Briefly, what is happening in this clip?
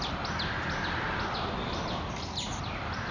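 Outdoor ambience.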